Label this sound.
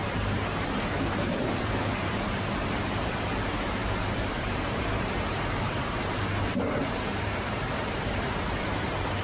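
workshop ambience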